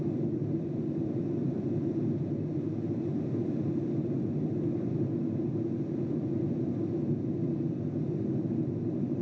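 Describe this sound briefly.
Steady cabin noise of a Boeing 777-200 climbing after takeoff, its Pratt & Whitney engines and the rushing airflow heard from an economy window seat: an even, low rumble that does not change.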